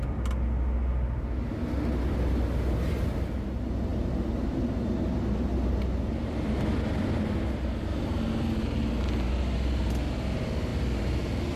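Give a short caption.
Steady low rumble of a ship's engines and deck machinery, with a few short clicks now and then.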